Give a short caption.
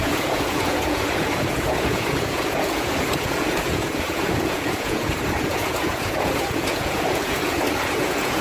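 Garib Rath Express passenger coaches rolling past on the rails, a steady rushing noise with scattered short clicks.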